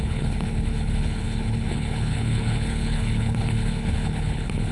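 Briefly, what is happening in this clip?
Dive boat's engine running under way.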